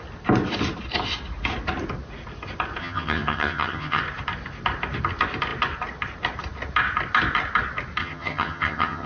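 Small hand screwdriver driving a screw into a wooden drawer corner: faint, irregular ticks and clicks of the bit turning in the screw head, with one sharper click about half a second in.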